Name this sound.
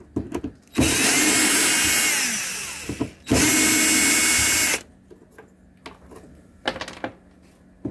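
power drill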